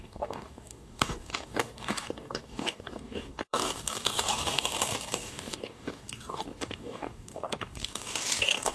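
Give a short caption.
Close-miked eating sounds: sharp snaps and crunches as teeth bite through pieces of solid chocolate bar, with chewing between bites.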